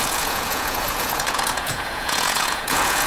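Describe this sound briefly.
Shimano Alfine 8 (SG-S501) eight-speed planetary hub gear running under pedal drive, its internal gears whirring steadily, heard from a few centimetres away; the hub still has its factory grease, which keeps the sound dull rather than ringing.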